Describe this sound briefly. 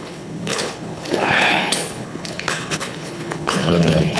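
A parcel being cut and pulled open with a small knife: scratching and tearing at the packaging.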